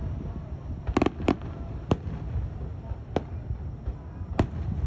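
Aerial fireworks shells bursting with sharp bangs: a quick cluster of bangs about a second in, then single bangs roughly a second apart, over a steady low rumble.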